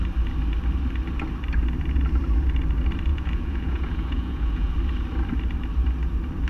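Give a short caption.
Steady low rumble of air rushing over and buffeting the microphone of a camera mounted on a hang glider's wing in flight.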